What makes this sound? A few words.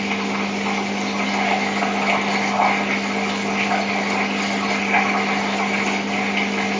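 washing machine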